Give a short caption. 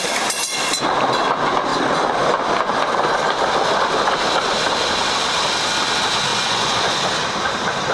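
PCC streetcar rolling past close by, its steel wheels clicking over the rail joints.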